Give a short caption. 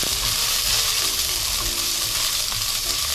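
Chopped garlic and fresh bird's eye chillies sizzling in hot oil in a frying pan, stirred with a spatula.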